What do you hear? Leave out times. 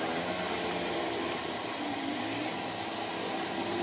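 Steady background traffic and street noise.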